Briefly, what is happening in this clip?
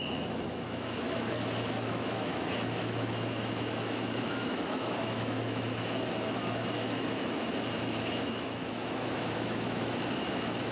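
Series 0 Shinkansen train pulling out and running past the platform: a steady, loud mix of motor hum and rolling noise, with a thin high tone held throughout.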